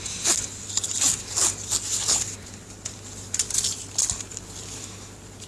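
Woven nylon NATO watch strap being pulled out from under a watch case, the fabric rasping against the spring bars and steel keepers in a series of short scrapes, the loudest about four seconds in.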